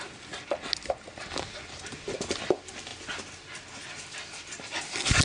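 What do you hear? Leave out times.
Dogs moving about and panting close by.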